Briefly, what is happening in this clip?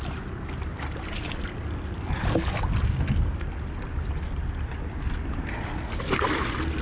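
Wind buffeting the microphone and water washing against shoreline rocks, with a few sharp knocks and clicks.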